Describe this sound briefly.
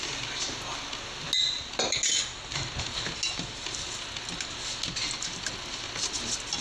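Raw salmon pieces being mixed and rubbed with salt, pepper powder and lemon juice in a bowl.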